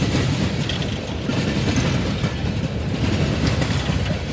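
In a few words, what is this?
freight train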